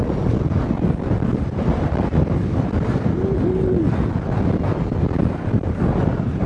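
Strong wind buffeting the microphone of a moving motorcycle: a loud, steady rushing noise, with the bike's engine and road noise underneath it.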